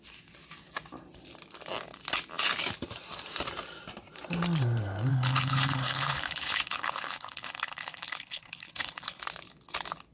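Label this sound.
card pack wrapper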